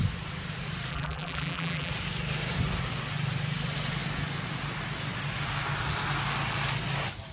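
A motor vehicle's engine running steadily, with a thump just after the start; the engine sound cuts off suddenly near the end.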